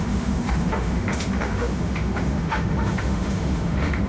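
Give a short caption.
Skewered eel grilling over a charcoal grill: a steady sizzle with many scattered crackles and pops, over a steady low hum.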